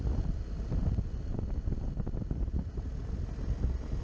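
Wind buffeting a helmet-mounted microphone over the low, steady running of a Honda X-ADV motorcycle and its tyres on asphalt.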